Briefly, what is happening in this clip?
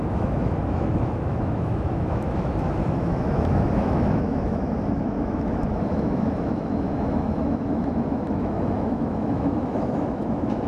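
Chicago 'L' rapid-transit train running along the elevated steel Loop structure, a continuous loud rumble of its wheels on the rails.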